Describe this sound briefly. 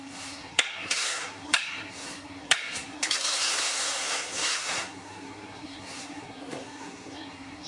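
Loose moulding sand shovelled into a steel casting flask.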